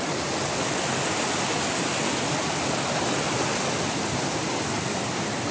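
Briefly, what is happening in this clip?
Stream water rushing over rocks in rapids.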